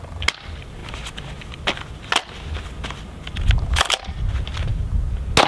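Sharp clicks and clacks of a Smith & Wesson M&P FPC folding 9mm carbine being readied: magazine seated, carbine unfolded and locked, charging handle worked. About five seconds in, a single 9mm shot cracks out, the loudest sound here.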